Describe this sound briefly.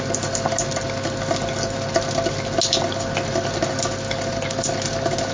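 A cat lapping from a thin stream of running tap water: quick irregular wet clicks over the steady splash of the stream, which carries a constant hum.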